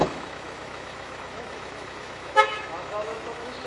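Street traffic ambience with a brief car horn toot about two and a half seconds in, and a short thump just after the start.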